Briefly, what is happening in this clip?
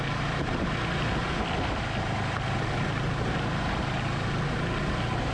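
Ski-Doo Expedition SE snowmobile engine running steadily at cruising speed as the sled travels along a snowy trail.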